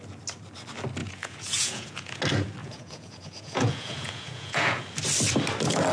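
Paper and objects being handled on a wooden table: rustling and rubbing with a few soft knocks, busier and louder in the last couple of seconds.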